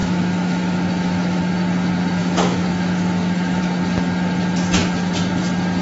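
Steady low hum of a running kitchen appliance, with a couple of light clicks partway through.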